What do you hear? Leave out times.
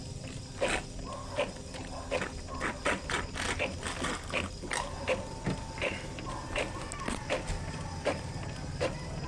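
Epson L-series ink-tank inkjet printer printing a page: its mechanism running.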